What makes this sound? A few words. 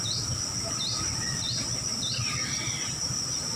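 wood logs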